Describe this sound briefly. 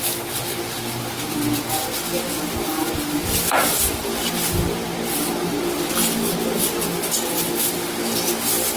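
Kitchen knife peeling green mangoes by hand: faint scraping and slicing through the skin.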